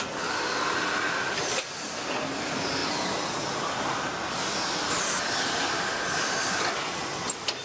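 Factory machinery running steadily on a metal-forming line, with a few sharp metallic knocks and brief high hisses.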